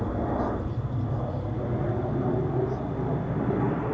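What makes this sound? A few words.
jet aircraft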